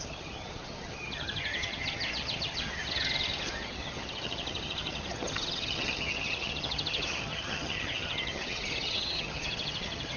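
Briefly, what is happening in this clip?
Songbirds singing in short, rapidly repeated trilled phrases, over and over.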